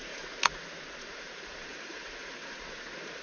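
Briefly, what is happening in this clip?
Steady, even hiss of flowing water.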